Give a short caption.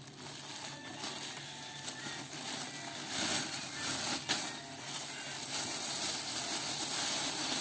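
Thin black plastic shipping bag crinkling and rustling as hands handle and unwrap a parcel, an irregular crackle of many small sharp crinkles.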